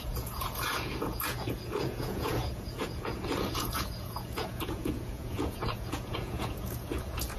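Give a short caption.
Mouth sounds of someone chewing sticky rice dipped in Thai eggplant dip and fresh herb leaves: soft chewing with irregular small wet clicks and smacks.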